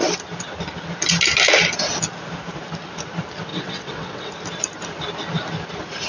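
A green vegetable being cut by hand on a bonti blade: scattered faint cutting ticks, with one louder crunching, scraping cut about a second in.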